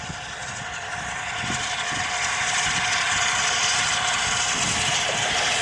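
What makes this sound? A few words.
steam locomotive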